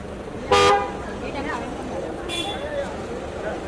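A car horn honks once, short and loud, just under a second in, over background chatter; a second, higher and fainter toot sounds a little before three seconds.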